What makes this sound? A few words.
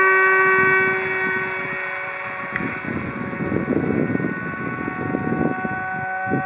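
RC plane motor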